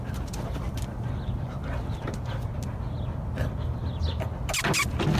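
Two dogs sniffing each other, with faint snuffles and small clicks, then two short, loud, breathy huffs close together about four and a half seconds in, followed by a softer one.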